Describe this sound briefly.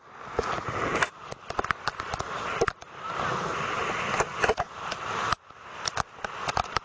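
Rain and rushing floodwater, a steady noisy hiss full of crackles and sharp clicks, which cuts out for an instant again and again.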